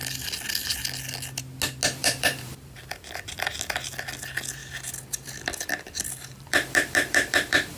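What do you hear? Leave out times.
Scissor tips scraping pressed eyeshadow out of a palette pan.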